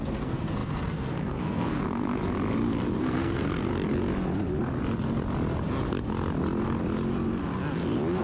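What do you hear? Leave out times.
Onboard sound of a motocross dirt bike racing, its engine revving hard and dropping back again and again as the rider works the throttle and gears. Other dirt bikes are running close around it.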